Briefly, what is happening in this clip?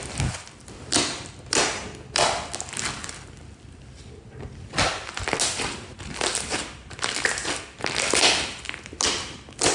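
Hands squishing and pressing glossy slime with small foam beads mixed in.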